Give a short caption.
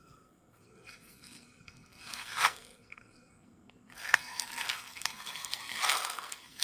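Footsteps crunching and rustling through dry leaf litter in two spells.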